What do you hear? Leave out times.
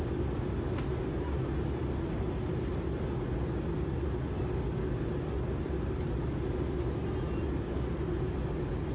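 Cabin noise of an Airbus A320-214 in flight: a steady low roar of airflow and engines, even throughout.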